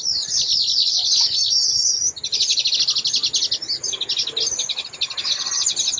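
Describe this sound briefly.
Baya weavers at a nest colony chattering: a dense, unbroken chorus of rapid high chirps.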